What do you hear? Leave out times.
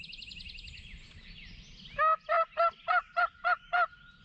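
Turkey yelps.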